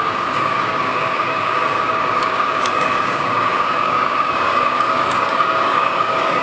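O gauge model diesel locomotive in Norfolk Southern livery running along the track, a steady electric hum and whine from its drive with the rumble of its wheels on the rails and a few faint clicks.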